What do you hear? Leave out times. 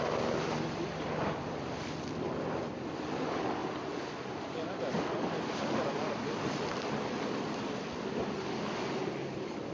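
Ocean waves washing against the shore in slow swells, with wind buffeting the microphone. A faint steady hum runs underneath.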